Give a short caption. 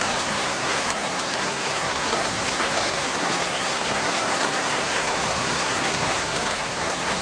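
Heavy rain falling, a dense steady hiss.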